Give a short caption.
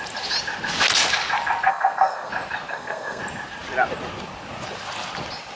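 A golf club striking the ball on a tee shot.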